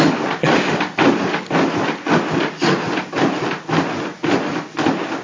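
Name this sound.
crib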